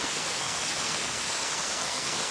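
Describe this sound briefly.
Small mountain waterfall and cascading stream pouring over rock: a steady rush of splashing water.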